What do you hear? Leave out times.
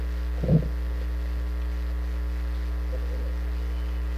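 Steady electrical mains hum on an open broadcast commentary line.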